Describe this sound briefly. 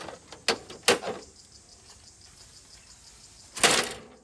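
Plastic box fan being handled and taken apart: a few sharp plastic knocks and clicks.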